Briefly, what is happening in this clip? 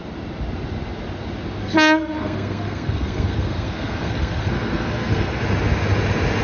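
A two-car Endeavour-class diesel railcar set passing through the station.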